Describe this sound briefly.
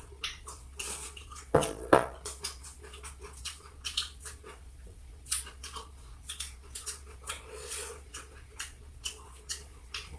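Close-up eating sounds: chewing, lip smacking and chopsticks clicking against bowls of chicken and rice.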